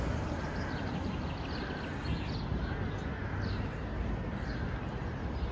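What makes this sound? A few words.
traffic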